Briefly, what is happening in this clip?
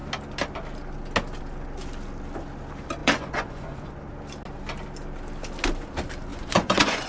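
Longline being hauled aboard a fishing boat: a steady engine drone runs underneath, with frequent clicks, clanks and knocks of gear on deck and a few louder clattering bursts.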